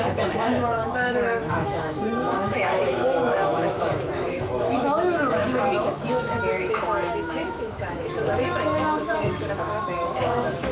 Zeedijk, Amsterdam, The Netherlands - Thai
Thai restaurant Bird, Zeedijk. Recorded with a Sony D-50.